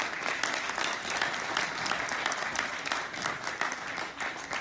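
Audience applauding, with one person clapping close by about three times a second over the crowd's steady clapping; the applause thins out near the end.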